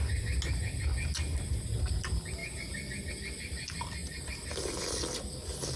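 A metal spoon clinking sharply against a plate a few times during eating, over a faint pulsing chirp of insects in the night.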